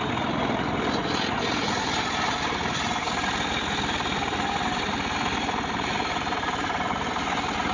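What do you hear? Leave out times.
Homemade engine-driven portable sawmill (gergaji srekel) running steadily while its saw cuts through a log.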